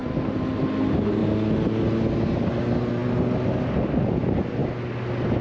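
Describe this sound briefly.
A car driving along a city street, heard from a camera outside the side window: wind buffeting the microphone over a steady low engine drone and road noise.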